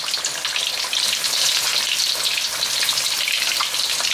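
Masala-coated rohu fish pieces deep-frying in hot oil in an iron kadhai: a steady, dense sizzle and crackle as water cooks out of the fish.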